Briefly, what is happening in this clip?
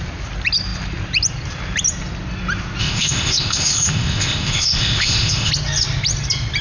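Young long-tailed macaque squealing.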